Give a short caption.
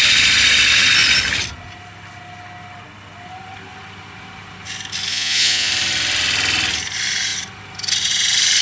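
A parting tool cutting into a large oak blank spinning on a wood lathe, parting off the lid: a steady, loud scraping hiss over the lathe's low hum.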